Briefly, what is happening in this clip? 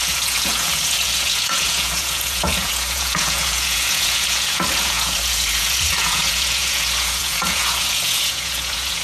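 Shrimp and sliced garlic sizzling in oil in a frying pan, a steady hiss.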